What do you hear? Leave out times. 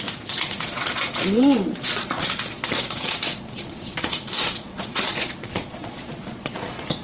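Trading-card pack wrappers crinkling and cards being shuffled by hand as packs are opened and sorted, an irregular run of sharp crackles.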